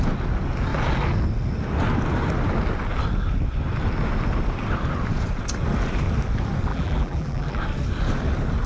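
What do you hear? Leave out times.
Wind buffeting the action camera's microphone as a mountain bike rides fast downhill, with the tyres rolling over a loose gravel and dirt trail underneath.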